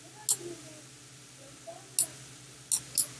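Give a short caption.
Computer mouse clicking at irregular intervals, single clicks and quick pairs, over a faint low steady hum.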